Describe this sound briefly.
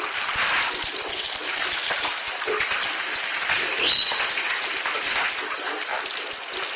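Plastic mailer bag being cut and torn open, its plastic crinkling and rustling loudly and continuously, with many small crackles as it is handled.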